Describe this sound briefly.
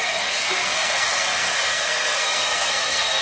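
Handheld hair dryer running steadily: a constant rush of blown air with a steady high motor whine.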